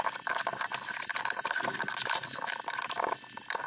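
Irregular clinks, clicks and rustling as a leather saw sheath with a metal buckle and rivets is handled and buckled around a crosscut saw blade.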